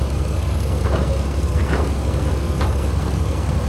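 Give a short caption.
Diesel engines of Komatsu earthmoving machines, a crawler bulldozer and an excavator, running steadily at low revs, with a few sharp metallic clanks now and then.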